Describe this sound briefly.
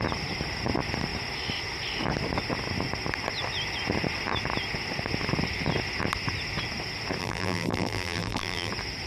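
Steady high-pitched insect chorus, with many irregular sharp clicks and taps scattered throughout, louder than the chorus.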